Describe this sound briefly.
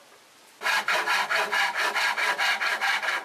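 Wood being sawn by hand in quick, even back-and-forth strokes, in four runs broken by short pauses.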